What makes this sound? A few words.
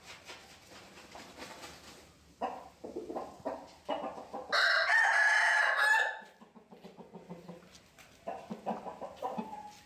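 rooster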